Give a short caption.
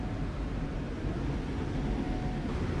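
Steady rush of tropical-storm wind and heavy rain, with a fluctuating low rumble from the wind.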